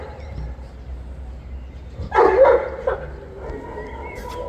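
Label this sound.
puppy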